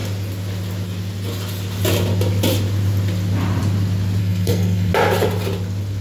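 Steel kitchen pots, lids and bowls clinking and knocking as they are handled, about six separate knocks, the loudest a little past halfway. A steady low hum runs underneath.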